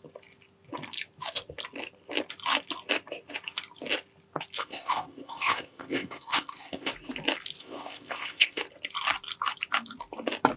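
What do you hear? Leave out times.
Close-up chewing and biting of braised pig's trotters: an irregular, steady run of mouth clicks.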